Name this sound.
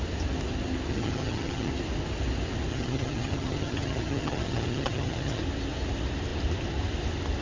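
rain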